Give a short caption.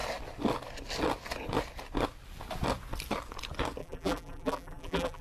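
Teeth crunching and chewing chunks of powder-coated ice, a dense run of sharp crackles as the ice breaks in the mouth.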